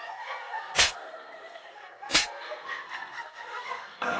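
Three sharp hand slaps on skin in a slapping game, about a second apart, with people snickering and laughing between them.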